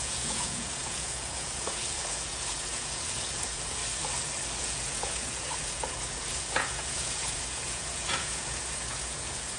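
Diced red and green bell peppers, onion and garlic sizzling steadily in a frying pan while being stirred with a slotted plastic spatula, which taps and scrapes the pan now and then.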